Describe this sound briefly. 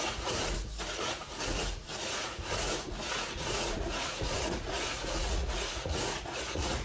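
Hand plane cutting shavings from a red oak board in quick back-and-forth strokes, each stroke a scraping swish of the blade on the wood.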